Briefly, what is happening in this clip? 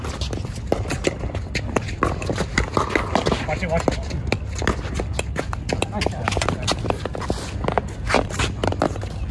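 Pickleball paddles hitting a plastic ball back and forth in a doubles rally: a string of sharp, irregular pocks.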